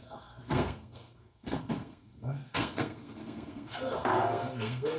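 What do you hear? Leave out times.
A few sharp knocks and clatter of kitchen doors and things being handled.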